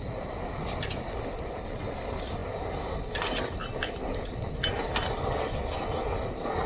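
Camp cooking gear being handled beside a stove: a few short clicks and knocks in the middle, over a steady rushing noise.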